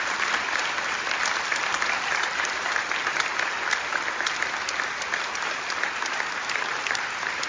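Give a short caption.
Large audience applauding, a dense and steady mass of clapping.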